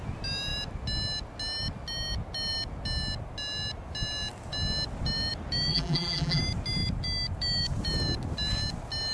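Flight variometer beeping about two and a half times a second, starting about half a second in, its pitch rising a little in the middle and dropping near the end: the climb tone that signals the glider is rising in lift. Wind rumbles on the microphone underneath.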